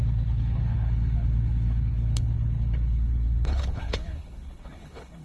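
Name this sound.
headset case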